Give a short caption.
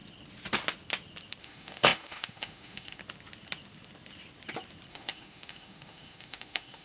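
Scattered knocks and taps from a whole goat carcass being handled and cut on a wooden chopping block.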